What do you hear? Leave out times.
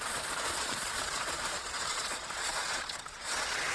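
Thin plastic carrier bag crinkling and rustling as it is handled and pulled open by hand, a continuous rustle with many small crackles.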